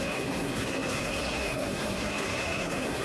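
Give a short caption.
Freight train passing close by: steady rumble and clatter of wheels on the rails, with thin high squealing from the wheels.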